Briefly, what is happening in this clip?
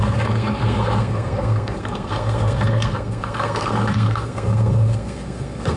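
Handling noise from a die-cast toy semi truck and its cardboard packaging: rustling and light clicks and taps as the model is slid out of the box and set down.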